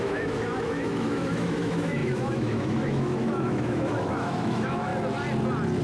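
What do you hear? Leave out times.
Several dirt-track stock car engines running together as the cars circle the oval, their pitch rising and falling as they speed up and back off.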